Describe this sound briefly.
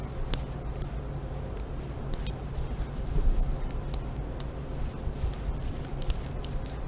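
Metal nail rings scratching and clicking through a dog's short fur close to the microphone: irregular small clicks and rustles, over a low steady hum.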